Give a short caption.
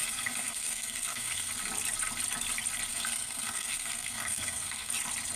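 Tap water running steadily into a stainless steel kitchen sink as a sauce bowl is rinsed out by hand.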